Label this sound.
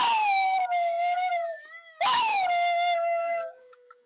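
dog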